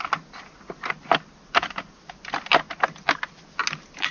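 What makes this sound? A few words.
chainsaw handling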